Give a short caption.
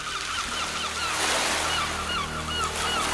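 Sea surf washing in waves, with many gulls calling over it, fading up from silence.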